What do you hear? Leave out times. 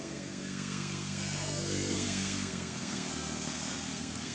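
Passing road traffic.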